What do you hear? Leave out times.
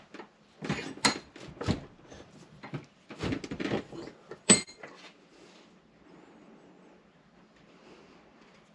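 Scattered metallic clinks and knocks of an F23 water pump and a steel bench vise being handled while an H22 water pump gear is pressed onto the pump shaft.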